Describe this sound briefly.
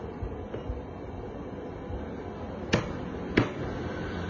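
A steel cleaver chopping meat on a wooden chopping block.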